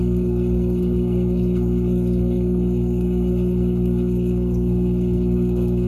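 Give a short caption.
Goldfish-tank air pump and filter running with a steady hum and a light sound of moving water.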